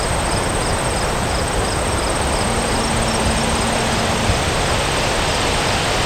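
Insects chirping in a steady, even rhythm of about three chirps a second, with a thin steady high-pitched trill, against a constant background hiss.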